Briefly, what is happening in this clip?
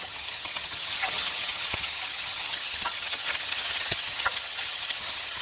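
Sliced onion sizzling steadily as it fries in hot cooking oil, with frequent sharp clicks and pops over the hiss. The onion is being cooked until it begins to caramelize.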